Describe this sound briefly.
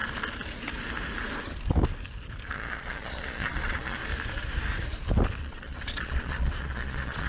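Mountain bike rolling fast over dry gravelly dirt singletrack: a steady rush of tyre noise and wind on the microphone.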